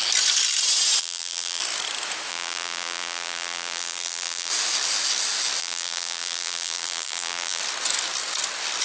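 Fishing reel whirring in two spells, a louder one near the start and a steadier one from about three and a half seconds in, with small ticks, as a fish pulls against the hard-bent rod.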